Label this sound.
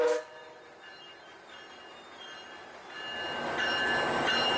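train horn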